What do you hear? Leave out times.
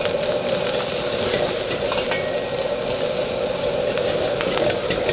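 Sliced garlic, chili, onion and scallion whites sizzling as they are stir-fried in a carbon-steel wok, with a metal ladle scraping and ticking against the wok. A steady drone runs underneath.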